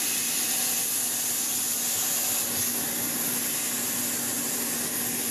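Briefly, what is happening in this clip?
Steady hum.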